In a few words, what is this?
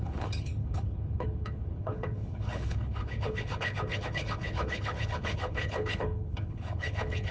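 metal file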